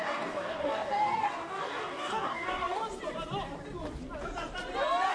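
A group of voices shouting and calling over one another in a scuffle, with long drawn-out cries at the start and again near the end.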